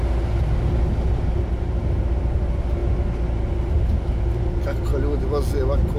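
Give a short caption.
Truck cab interior on the move: a steady low drone of engine and tyres on a wet road, with a constant hum from the drivetrain.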